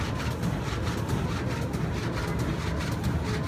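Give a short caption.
Van de Wiele CRM 72 jacquard carpet weaving loom running at speed: a loud, steady, rapid mechanical clatter that repeats evenly without a break.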